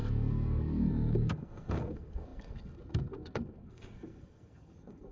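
Small tiller outboard motor running with the boat under way, a loud steady hum that cuts off suddenly about a second in. After it, a few sharp clicks and knocks over soft water and wind noise.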